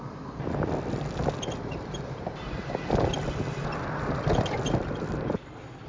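A bicycle's loose pannier rack, missing its bolt, rattling and knocking irregularly while riding, over steady wind and tyre noise.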